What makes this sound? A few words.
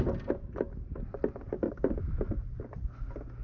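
gear handling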